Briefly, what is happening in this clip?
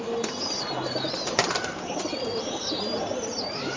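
Domestic pigeons cooing low now and then, under many high chirps repeated from other birds.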